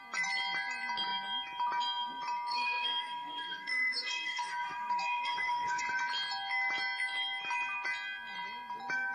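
Wind chimes tinkling softly: many bell-like notes at different pitches, struck at uneven moments and left ringing so that they overlap.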